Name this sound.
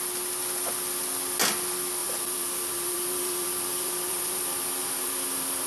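knock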